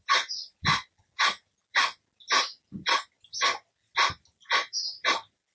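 Kapalabhati breathing: short, forceful exhalations through the nose, evenly spaced at about two a second, with near silence between.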